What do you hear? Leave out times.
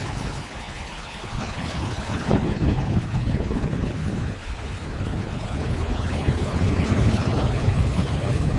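Wind rumbling on the microphone over the engine drone of a small twin-engine propeller plane landing on a runway.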